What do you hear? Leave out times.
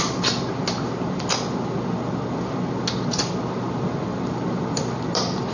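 Boiled blue crab shell cracking and snapping as it is picked apart by hand: a scatter of sharp crackles and clicks.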